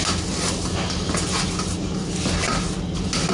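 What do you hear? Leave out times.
Hands kneading dough in a stainless steel bowl: irregular knocks and clinks as the metal bowl is pushed and bumps on the counter, over a steady low hum.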